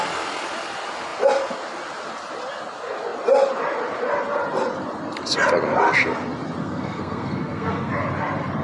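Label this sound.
dog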